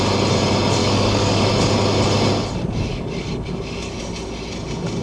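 Cabin noise of an Alfa Romeo Giulietta driving at about 110 km/h: road and wind noise over a steady low engine drone. About two and a half seconds in it drops suddenly to the quieter noise of the car rolling at low speed.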